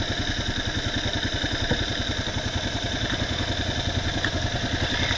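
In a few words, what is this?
motorcycle engine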